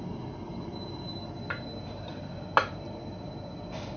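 Metal serving spoon clicking against a glass baking dish as food is lifted out: a faint tap about two seconds in and a sharper clink near the three-second mark, over low room hiss.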